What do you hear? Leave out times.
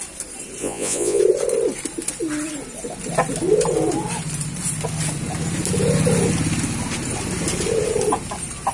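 Flock of domestic pigeons cooing, many low calls overlapping and repeating without a break.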